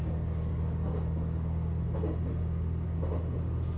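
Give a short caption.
Interior sound of a JR 2700 series diesel limited express train under way: a steady low engine drone and rumble.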